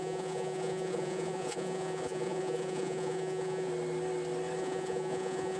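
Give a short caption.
Cat 289D3 track loader running steadily while working a dozer blade, heard from inside the cab: a constant diesel drone with a steady whine over it.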